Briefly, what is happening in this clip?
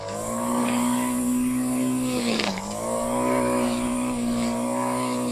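Brand-new Honda four-stroke line trimmer (whipper) running and being revved over and over.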